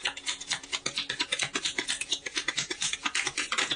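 A deck of tarot cards being shuffled by hand in an overhand shuffle: a rapid, uneven run of soft card clicks and slaps, several a second, that stops just before the end.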